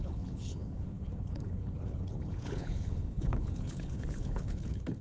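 Water splashing as a hooked fish thrashes in a landing net beside a canoe, with a few sharp splashes and knocks, over a steady low rumble of wind on the microphone. The sound drops out briefly near the end.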